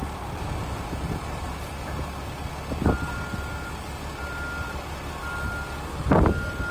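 Truck engine running steadily, with a backup alarm beeping about once a second from about three seconds in. Two short knocks, the louder one about six seconds in.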